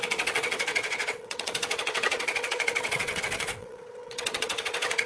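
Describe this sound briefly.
Wood lathe running with a steady hum while a hand-held turning gouge cuts a spinning block of wood, a dense rattling scrape. The cutting noise breaks off briefly about a dozen times as the tool comes off the wood.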